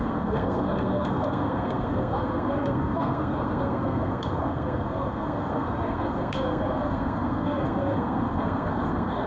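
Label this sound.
vehicle engine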